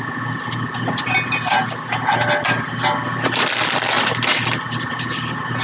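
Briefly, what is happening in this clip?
Small metal brake hardware parts and tools clinking and rattling as they are handled and set down.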